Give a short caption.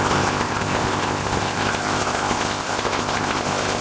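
Steady rain falling and splashing on a wet concrete courtyard.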